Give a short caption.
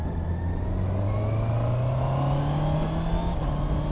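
Honda CBR650R's inline-four engine heard from the rider's seat. It pulls steadily.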